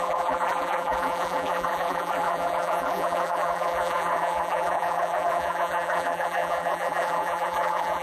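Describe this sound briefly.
HO scale model steam locomotives and passenger cars running on the layout track.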